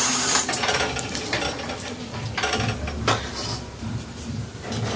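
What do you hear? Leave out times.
Steel ladle clinking and scraping against a steel pan and plate as curry is served over rice, with scattered light metallic knocks.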